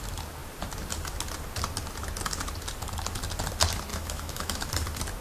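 Computer keyboard typing: a quick, irregular run of key clicks as a line of code is entered, with one louder key strike about three and a half seconds in.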